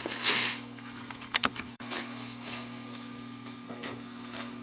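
Steel parts being handled on a milling-machine vise: a brief scrape, then two quick metal clicks and a few faint taps, over a steady electrical hum.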